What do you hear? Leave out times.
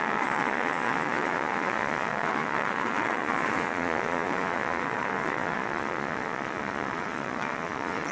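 Steady city street traffic noise.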